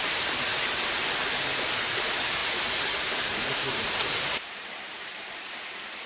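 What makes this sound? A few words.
ambient noise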